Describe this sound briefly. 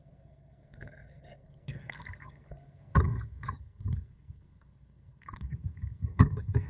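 Underwater camera housing being pulled up through the water.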